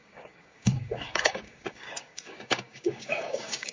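Tableside handling and drinking sounds: short knocks and clicks of a plastic cup and lid being handled, with a drink being gulped. The loudest knock, a low thump, comes about a second in.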